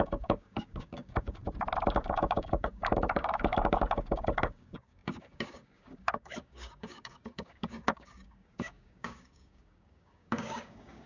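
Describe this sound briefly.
Kitchen knife chopping garlic cloves on a wooden cutting board.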